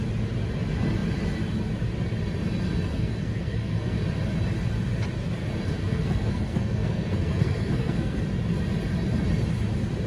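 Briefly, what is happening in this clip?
Freight train of coal hopper cars rolling past, its wheels on the rails making a loud, steady rumble with no break.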